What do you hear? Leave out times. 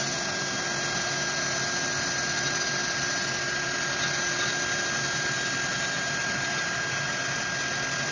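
Avid CNC router spindle running and cutting wood with a steady whine.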